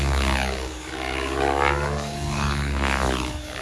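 GOOSKY RS7 electric RC helicopter flying 3D aerobatics: the buzz of its rotor rises and falls in pitch as it swoops through manoeuvres.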